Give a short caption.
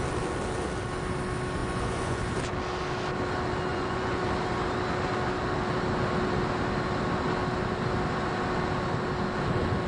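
Firstar 2000 FPV model plane in cruising flight, heard from its onboard camera: a steady motor and propeller whine over constant wind rush.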